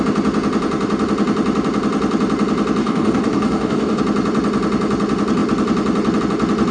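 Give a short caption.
Ricoma MT-2002-8S multi-needle embroidery machine stitching at speed, a fast, even run of needle strikes that keeps up steadily.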